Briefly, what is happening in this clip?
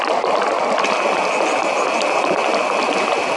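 Light rain falling in eucalypt bush.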